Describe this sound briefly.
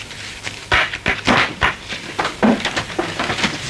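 A run of sharp knocks and clatters.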